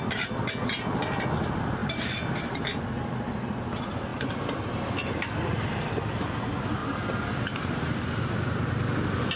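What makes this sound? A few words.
griddle spatula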